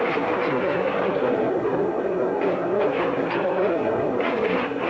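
Steady, loud rushing noise of an outdoor scene, with a few faint sharp cracks of distant gunfire about halfway through, while a crowd crouches and scatters for cover.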